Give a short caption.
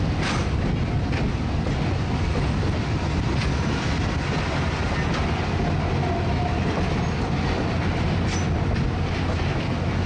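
Passenger train coaches rolling past on the rails.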